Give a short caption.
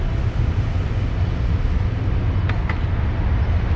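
Airbus A330-300 taxiing with its Rolls-Royce Trent 700 jet engines at low thrust: a steady low rumble with a faint jet hiss.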